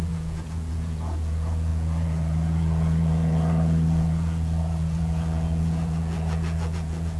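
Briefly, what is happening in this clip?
Case 1190 tractor's engine running at a steady speed.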